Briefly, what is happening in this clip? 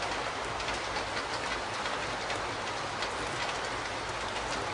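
Steady rain falling in a forest: a dense, even patter of countless drops that does not let up.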